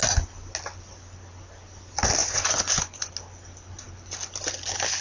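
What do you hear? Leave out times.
Plastic bottles and a tube handled close to a webcam microphone: rubbing, rustling and knocking in several short bursts, with sharp clicks, over a low steady hum.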